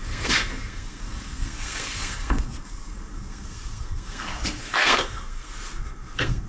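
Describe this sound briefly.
Handling noises at a steel bench vise.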